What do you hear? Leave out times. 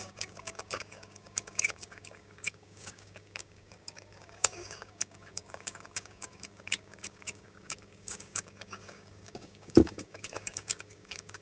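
Close-miked eating sounds: frequent small wet clicks, smacks and crunches of chewing as fish lumpia, rice and lettuce are eaten by hand.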